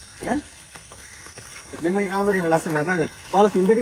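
People's voices in conversation: a short vocal sound about half a second in, then a voice speaking from about two seconds in.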